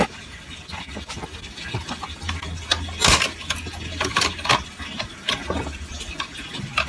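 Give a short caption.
Hands and a small screwdriver working on a DJI Phantom 3 drone's plastic shell: scattered light clicks and scrapes as screws are undone and the cover is handled and pried loose.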